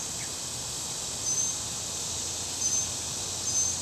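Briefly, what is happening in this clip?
Summer outdoor ambience of birds and insects.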